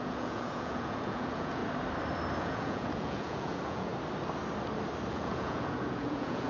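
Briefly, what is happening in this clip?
Busy street traffic.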